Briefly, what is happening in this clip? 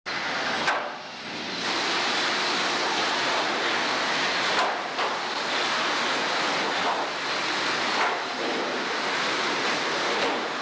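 Loud, steady sawmill machinery noise.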